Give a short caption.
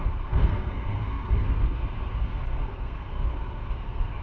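Motorcycle riding with its engine running under wind rushing over the microphone.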